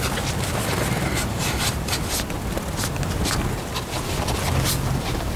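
Light, irregular ticks and small scratches over a steady low room hum: small contact sounds on a tabletop, from a brush pen on paper or a sparrow hopping and pecking on the desk.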